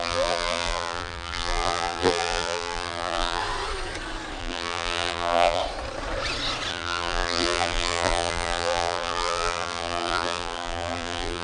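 Electric radio-controlled cars driving on concrete, their motors whining up and down in pitch again and again as they throttle up and slow.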